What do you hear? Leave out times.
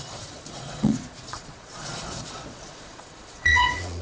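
Cast-iron screw press being wound down by its T-handle to squeeze excess water out of pastel paste wrapped in a cloth.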